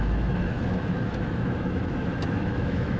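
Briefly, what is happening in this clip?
Car engine and low traffic rumble heard from inside the car's cabin, steady, with a few faint ticks.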